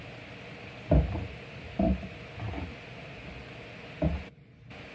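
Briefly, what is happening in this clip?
Hands patting and pressing pieces of fish into a dry crumb coating on a plate: soft dull knocks and rustling.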